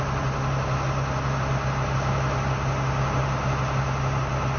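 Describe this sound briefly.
Caterpillar 3116 inline-six diesel in a 1997 GMC C7500 truck idling steadily.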